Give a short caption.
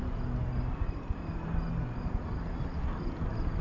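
Wind buffeting the microphone of a camera riding an open chairlift, a steady low rumble.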